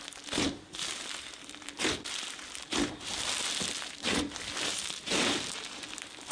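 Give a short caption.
Thick butter slime packed with loose glitter being kneaded and squeezed by hand.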